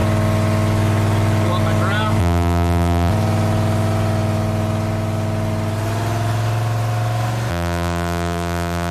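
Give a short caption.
Cammed 4.8-litre LS V8 in a first-gen Chevy S-10 running on a hub dyno for a tuning pull, heard from inside the cab.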